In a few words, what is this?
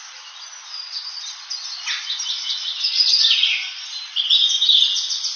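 bird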